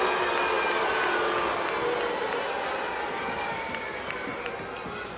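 Arena crowd reacting loudly to a wrestler's taunt on the microphone, a mass of shouts and cheers with single voices standing out, loudest at first and slowly dying down.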